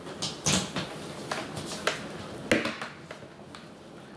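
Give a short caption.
Handling noises: a few scattered sharp knocks and clicks over a light steady hiss, as cables are set out around a DJ controller on a table.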